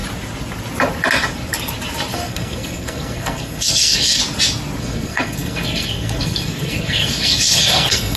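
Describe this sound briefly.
Toyota Fortuner hood latch assembly being handled and fitted: short scraping and rustling of metal and plastic.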